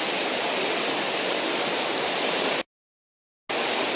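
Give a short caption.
Steady loud rush of whitewater from a breaking river standing wave, cut by four brief gaps of silence.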